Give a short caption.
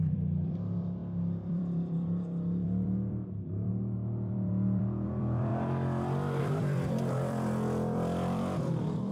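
LS V8 engine of a Pro-2 off-road race truck running hard on a dirt track, its note rising and falling with the throttle. It is loudest as the truck comes close.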